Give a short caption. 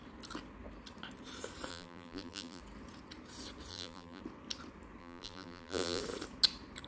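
Close-up eating of Shin ramyun noodles.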